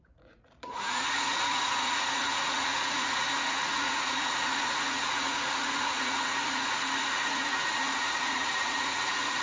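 Super Beast load tester switched on about half a second in, then running with a steady, fan-like rush and hum as it puts a heavy load on the panel to test the neutral.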